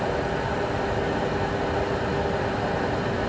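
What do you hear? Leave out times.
Steady in-flight cockpit noise of a Boeing 737 Classic full flight simulator: a continuous engine drone and air noise with a steady hum running through it.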